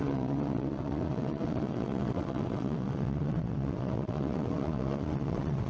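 Suzuki GSR 600's inline-four engine running as the motorcycle rides along, mixed with wind rushing over the microphone, at a steady level.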